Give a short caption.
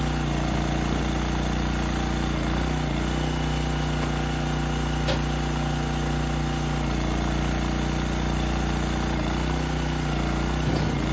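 Gas engine of a hydraulic log splitter running steadily.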